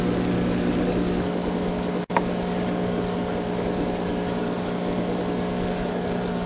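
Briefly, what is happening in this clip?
Aquarium air pump and bubbling air-driven filters: a steady hum over a hiss.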